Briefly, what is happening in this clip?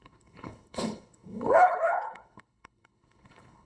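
A small dog barks.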